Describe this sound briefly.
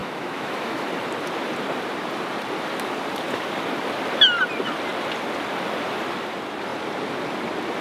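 A fast-flowing river rushing steadily over its stony bed.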